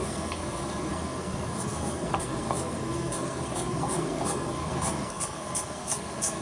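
A white correction pen's tip scratching and dabbing on paper. Near the end it makes a run of light ticks, about three a second.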